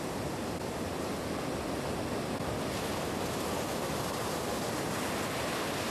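Ocean surf breaking and washing up a sandy beach, a steady rushing that swells louder about halfway through.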